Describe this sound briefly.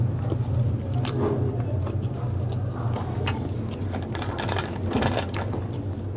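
Close-miked eating sounds: a man chewing chicken biryani by hand, with soft clicks and mouth sounds over a steady low hum.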